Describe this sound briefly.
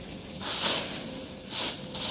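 Stick broom sweeping dry leaves over rocky ground.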